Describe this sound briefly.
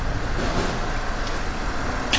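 Rustling and handling noise with a few light clicks.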